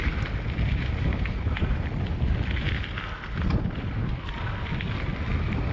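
Wind buffeting the microphone in a continuous low rumble, with faint scattered ticks.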